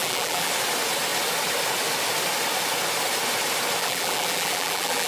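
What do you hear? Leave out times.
Small waterfall cascading over rocks into a pool: a steady, even rush of falling and splashing water.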